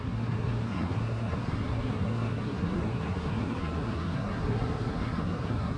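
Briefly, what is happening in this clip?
Steady, loud running of heavy diesel road-construction machinery: a Wirtgen W1200F cold asphalt milling machine at work loading a dump truck, with a mini excavator working alongside.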